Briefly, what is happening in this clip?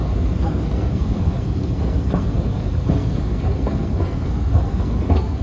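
Metro train running through an underground station: a steady low rumble with irregular clacks and knocks on top.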